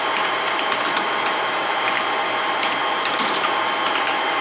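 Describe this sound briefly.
IBM x3250 server's cooling fans running at full speed, a steady whine with several fixed tones.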